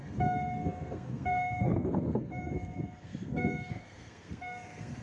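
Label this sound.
crossing signal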